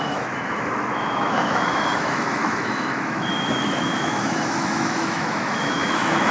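Highway traffic passing: a steady rush of tyres and engines, with short high-pitched beeps sounding on and off in the background.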